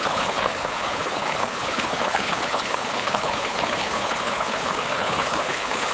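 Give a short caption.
Floodwater rushing steadily across a road surface, a constant gushing hiss of shallow running water.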